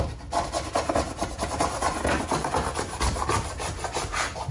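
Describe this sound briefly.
Peel-and-stick door decal being smoothed onto a door with a plastic smoothing tool and hands, heard as scratchy rubbing and scraping in many short strokes.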